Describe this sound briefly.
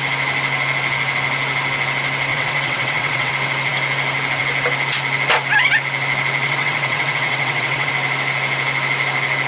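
A shop machine's motor running steadily, a low hum and a high whine over hiss.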